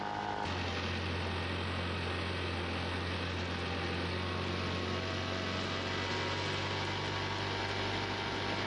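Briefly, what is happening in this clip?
Motorboat engine running steadily with a constant droning note.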